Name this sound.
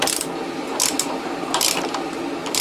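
ratchet wrench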